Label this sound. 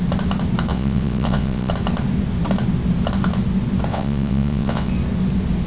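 computer keyboard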